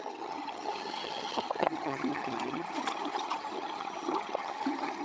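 Shallow, fast river rushing over stones: a steady water noise with small ticks and splashes.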